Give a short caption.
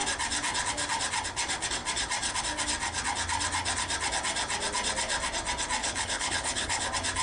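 Hand file rasping in quick back-and-forth strokes inside a Weber DCOE carburettor's throttle bore, filing the factory-secured, protruding threads of the butterfly screws flush with the throttle spindle so the screws can be unscrewed.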